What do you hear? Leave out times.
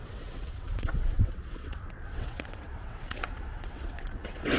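Footsteps through tall grass and weeds.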